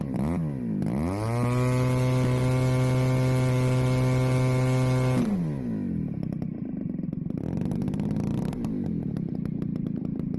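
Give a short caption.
OS Max BGX-1 single-cylinder two-stroke model engine, converted to run on gasoline with spark ignition and swinging a 20x8 APC propeller.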